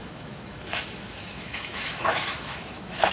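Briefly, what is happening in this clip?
Paper pages of a paperback coloring book being turned and handled: soft rustling swishes and scattered light taps of paper and fingers.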